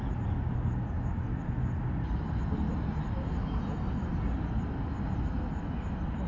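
Outdoor ambience: insects trilling steadily high up, with faint chirps repeating a few times a second, over a low steady rumble.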